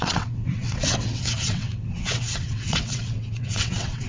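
Magic: The Gathering cards being flicked through and slid past one another in the hands: faint rustling, with one sharp click a moment in.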